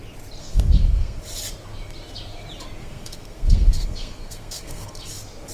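Stiff paper crinkling and rustling as a folded paper piece is handled and its creases are pressed down with small scissors: many short crisp scrapes and ticks, with two dull handling bumps, about half a second in and about three and a half seconds in.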